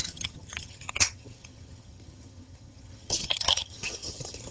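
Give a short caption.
Close-up handling of makeup on a glass plate: sharp clicks and taps of lipstick cases, with scraping and crunching as lipsticks are cut and pressed eyeshadow is crushed.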